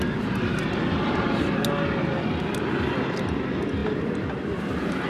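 Steady drone of a light aircraft's engine in the background, with a few short metallic clicks as a glider seat harness is buckled and adjusted.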